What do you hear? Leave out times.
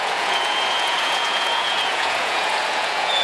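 Ballpark crowd applauding a home run: a steady wash of clapping and crowd noise.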